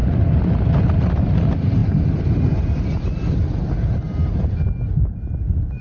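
Airflow rushing over the microphone of a paraglider in flight, a dense low rumble. Over it, from about halfway through, a flight variometer gives short, high, repeated beeps, which is its signal that the glider is climbing in lift.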